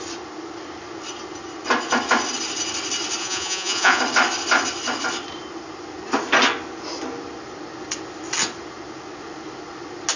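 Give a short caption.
A wire brush and a chipping hammer cleaning slag off a fresh weld on steel.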